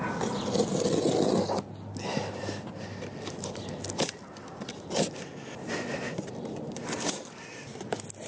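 Cardboard shipping box being handled and opened by hand: a loud stretch of scraping cardboard in the first couple of seconds, then quieter scraping with a few sharp knocks.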